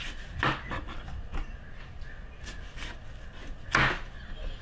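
Kitchen knife cutting a dragon fruit on a plastic cutting board: scattered light clicks, with two sharp knocks on the board, one less than a second in and a louder one about four seconds in.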